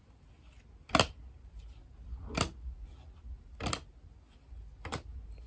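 Topps baseball cards being flipped through one at a time, each card slid from the front to the back of the stack with a sharp little snap; five snaps, about one every second and a quarter.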